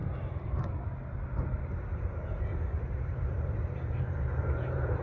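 Aircraft engine running steadily: a continuous low rumble with an even, unchanging pitch.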